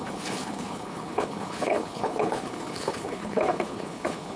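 A black plastic goat trough being set down into a dug hole and shifted into place: several short knocks and scrapes of plastic on soil.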